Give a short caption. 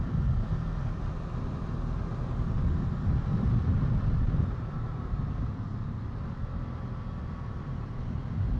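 Motorcycle running on the road: a steady low engine hum.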